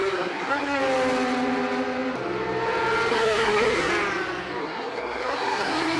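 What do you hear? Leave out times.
Racing superbike engine at high revs passing on the track.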